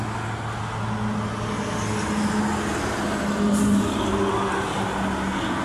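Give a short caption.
Road traffic passing, cars and a heavy truck, with engine hum rising and fading as they go by, under strong gusty wind rumbling on the microphone.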